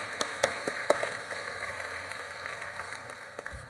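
Audience applauding, the clapping thinning and fading away until it stops just before the end.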